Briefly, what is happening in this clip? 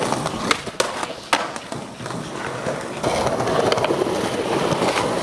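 Skateboard wheels rolling over concrete with a continuous rough rumble, broken several times by sharp clacks of the board popping and landing.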